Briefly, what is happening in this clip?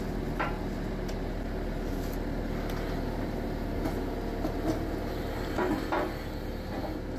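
Case TV450 skid steer's diesel engine running steadily at constant speed, with a few sharp metal clanks over it.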